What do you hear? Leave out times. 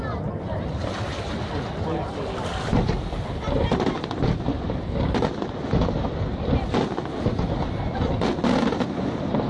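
Aerial firework shells bursting over and over in quick succession, with a steady rumble between the bangs.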